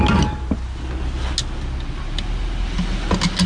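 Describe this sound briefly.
Metal hand tools being handled while taking apart a driveshaft U-joint: a C-clamp and locking pliers clank and knock against the joint and a plastic bin.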